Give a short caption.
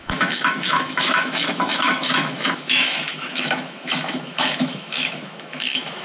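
Hand ratchet clicking in quick repeated strokes with small metallic clinks, tightening the hydraulic oil-line fittings on a sprayer's wheel motor.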